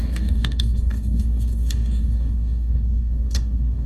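A few faint clicks and light handling noises as a keychain is taken out of a sheer organza bag, over a steady low hum.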